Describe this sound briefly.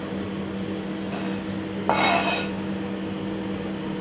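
A metal spoon tapping and scraping against a cutting board and bowl as shredded omelette strips are pushed off the board.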